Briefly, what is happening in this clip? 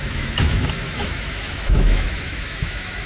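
Handling noises over a low steady hum.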